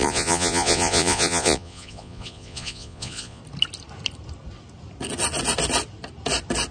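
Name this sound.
scrubbing brush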